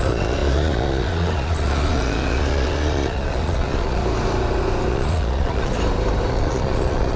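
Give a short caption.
Motorcycle engine running while riding, under a heavy low wind rumble on the helmet-mounted microphone.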